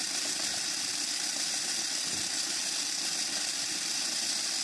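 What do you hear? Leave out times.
Electric diamond core drill on its rig stand running steadily, its core bit grinding down into a concrete slab.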